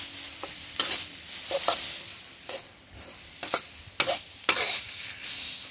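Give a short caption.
Metal wok spatula scraping and clanking against a steel wok as noodles, chicken, tofu and broccoli are stir-fried, with the food sizzling underneath.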